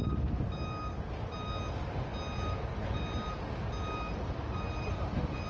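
A vehicle warning beeper sounding a steady, evenly spaced beep a little more than once a second, over the continuous low rumble of a heavy truck and multi-axle trailer rolling slowly past.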